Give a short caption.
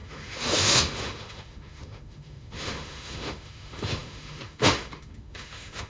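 Bedding and cloth rustling in a quiet room.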